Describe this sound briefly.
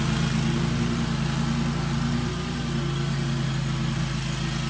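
Scag Tiger Cat II zero-turn mower running steadily under load as it cuts thick grass, engine and blades together.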